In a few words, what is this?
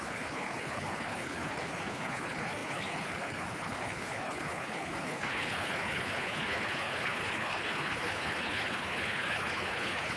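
river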